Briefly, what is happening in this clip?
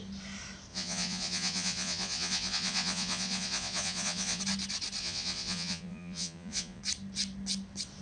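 Wax crayon scribbling back and forth on a colouring-book page.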